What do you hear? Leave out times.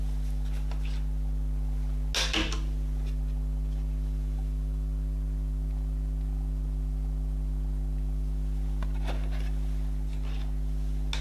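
Plastic CD jewel case and disc being handled: soft rustles and scattered sharp plastic clicks as the disc is pressed on and worked off the tray's centre hub.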